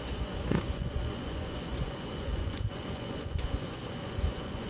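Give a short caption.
Black-capped chickadee and tufted titmouse giving alarm calls.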